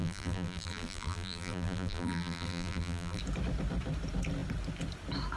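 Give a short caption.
A person eating noodles: chewing and slurping, with short clicks of fork tines against a plate now and then, over a steady low hum.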